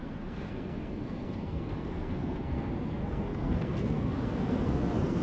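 Sea surf washing on the shore, mixed with wind buffeting the microphone, slowly growing louder.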